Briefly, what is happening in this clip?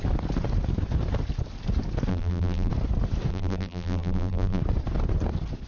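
Wind buffeting the camera's microphone.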